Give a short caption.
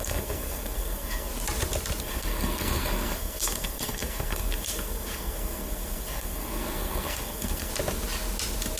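Typing on a computer keyboard: irregular runs of keystrokes while code and git commands are entered, over a low steady hum.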